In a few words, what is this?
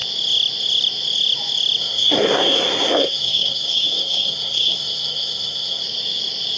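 cricket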